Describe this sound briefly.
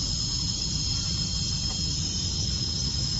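Insects chirring in a steady, high-pitched drone.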